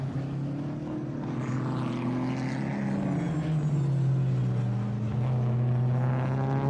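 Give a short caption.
Subaru Impreza WRX STI rally car's turbocharged flat-four boxer engine revving hard as the car accelerates, shifts, brakes and turns through a circuit stage, the pitch climbing and dropping again and again. The sound breaks off abruptly several times.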